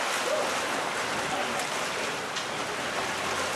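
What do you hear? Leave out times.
Wind buffeting the microphone over rushing, choppy water.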